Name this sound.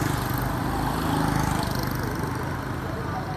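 motorbike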